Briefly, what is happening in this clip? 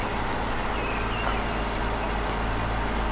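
Sailing yacht's auxiliary engine running steadily under way: a constant low drone, with a hiss of wind and water around it.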